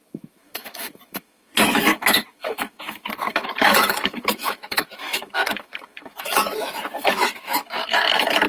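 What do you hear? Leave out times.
Clicks, scrapes and light rattles of a screwdriver, screws and the sheet-metal chassis and parts of a VHS video recorder being handled during disassembly, in irregular spells with short quiet gaps.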